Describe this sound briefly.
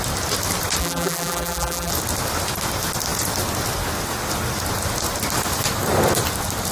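A steady crackling, pattering background runs throughout, scattered with fine clicks. A few soft rustles and taps from handling paper notebooks rise above it.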